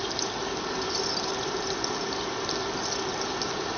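Minced garlic sizzling steadily in hot oil in a frying pan, a constant hiss with faint crackles.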